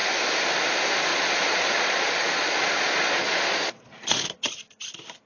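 Handheld gas blowtorch burning with a steady hiss while it heats the rusty steel receiver of an old air rifle; the hiss cuts off suddenly about three and a half seconds in. A few short clicks and knocks follow.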